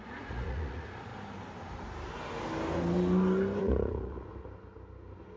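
BMW N55 turbocharged straight-six car accelerating hard, its engine and exhaust note rising in pitch and growing loud. The note peaks about three seconds in, then drops abruptly just before four seconds in to a quieter, steadier note.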